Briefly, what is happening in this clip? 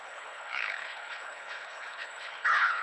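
A crow cawing.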